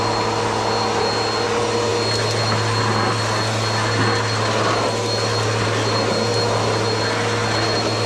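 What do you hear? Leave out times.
Bissell PowerForce upright vacuum cleaner running steadily, a low motor hum and a thin high whine over the rush of air drawn through the hose. It is being run after its clog was cleared, to test the suction.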